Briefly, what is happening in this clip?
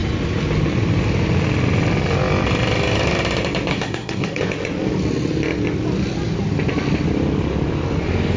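A motorcycle engine running.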